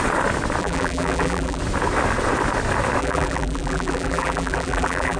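Irregular crackling and rustling in short clusters with brief pauses, like crinkling paper or something crunching.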